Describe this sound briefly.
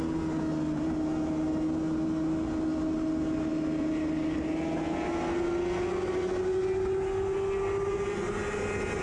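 Racing motorcycle engine held at high revs on track, its pitch climbing and falling with throttle and gear changes.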